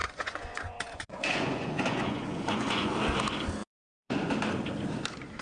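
Skateboard wheels rolling on concrete with sharp clacks of the board, the loudest about a second in. The sound breaks off to silence for a moment about three and a half seconds in, then the rolling picks up again and the board slides along a metal rail near the end.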